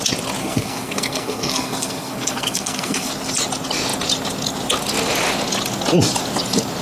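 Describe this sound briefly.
People chewing and biting food close to the microphone: scattered wet mouth clicks and small crunches over a faint steady hum.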